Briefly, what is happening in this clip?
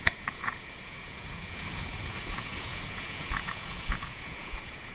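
Wind buffeting an action camera's microphone over surf washing in the shallows.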